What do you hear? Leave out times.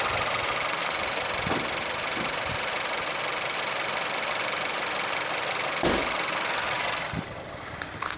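2015 Audi A3's 1.4-litre turbocharged TFSI four-cylinder petrol engine idling steadily with the bonnet open.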